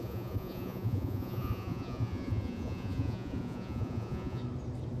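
Diesel-hauled passenger train standing at the platform, its engines running with a steady low hum. From about one and a half seconds in, a drawn-out tone slides slowly down in pitch over it.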